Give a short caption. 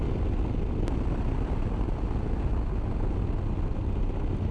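Motorcycle riding along at speed: steady engine and road noise under heavy wind rush on the bike-mounted camera's microphone.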